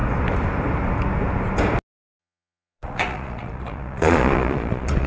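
Steady outdoor background noise that drops out to silence for about a second, then a sharp, loud thump about four seconds in: a football being kicked.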